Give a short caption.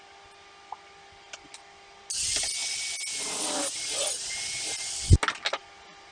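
Angle grinder with a thin cutting disc cutting through the steel mounting eye of a car shock absorber.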